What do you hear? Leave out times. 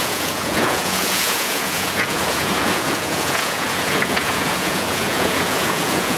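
Boat under way on open water: steady wind buffeting the microphone and water rushing past the hull, with a low steady engine hum underneath.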